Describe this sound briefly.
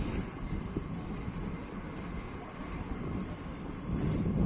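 Passenger train coach running along the track, heard from its open side doorway: a steady rumble of wheels on rail with repeated clicks as the wheels pass over the rail joints.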